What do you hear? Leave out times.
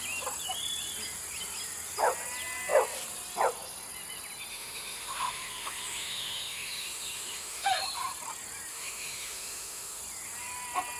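Assorted bird calls and chirps, some in rapid trills, over a steady high hiss.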